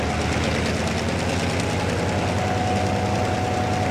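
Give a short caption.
Engine of a Sri Lanka Railways Class M2 (EMD G12) diesel-electric locomotive, a two-stroke EMD diesel, running steadily under power as the train moves out of a station and gathers speed.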